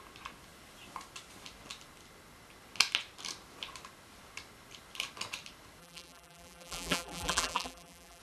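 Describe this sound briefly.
An Amazon parrot biting, shoving and wrestling an empty plastic bottle on a duvet: irregular crackles, taps and knocks of thin plastic, coming in clusters with short pauses between.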